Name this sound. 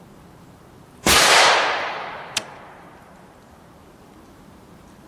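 rifle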